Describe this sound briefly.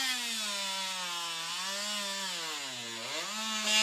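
Corded oscillating saw cutting through a deer's skull bone to remove the antlers.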